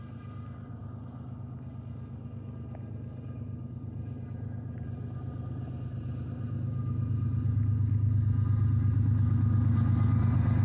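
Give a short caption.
Approaching freight train's four-unit lashup of GE ES44 and EMD SD70ACe diesel-electric locomotives, a steady low rumble that grows steadily louder as the train closes in.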